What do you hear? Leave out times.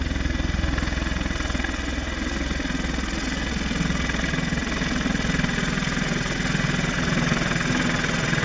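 Bell Boeing V-22 Osprey tiltrotor running: a steady turbine whine over a low rumble from the rotors, growing gradually louder.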